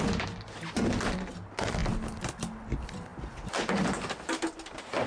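A series of knocks, thumps and scraping rustles as a van's ceiling headliner panel and its plastic trim clips are pried and pulled loose inside the stripped metal body.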